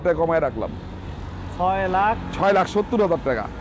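Speech only: a man talking, over a faint low steady hum.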